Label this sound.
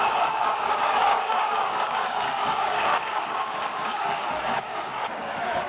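crowd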